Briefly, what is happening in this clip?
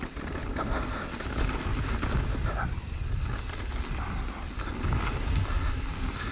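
Mountain bike riding fast down a dirt trail.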